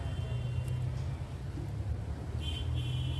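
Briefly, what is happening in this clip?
Steady low rumble of road traffic and vehicle engines.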